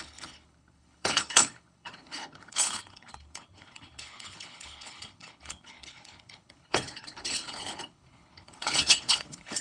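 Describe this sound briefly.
Metal bracket parts clinking and knocking together as a pole mount bracket is fitted to an antenna mounting bracket and its locking hex nuts are put on the bolts. The sounds are irregular handling clinks and rattles, with a few sharper knocks.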